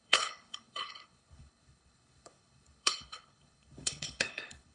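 Metal serving spoon clinking and scraping against a glass mixing bowl while cucumber salad is pushed out onto a plate. A sharp clink comes a third of a second in, another about a second in, one at about three seconds, and a quick run of clinks near the end.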